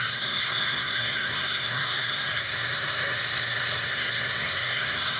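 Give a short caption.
Shop dust extractor running, its suction hissing steadily through the extraction hose and drilling jig over a low steady hum.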